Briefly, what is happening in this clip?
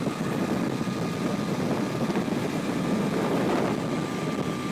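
LAV-25 eight-wheeled armored vehicle driving on a dirt road, heard from its open turret hatch: a steady diesel engine and drivetrain noise mixed with wind rushing past.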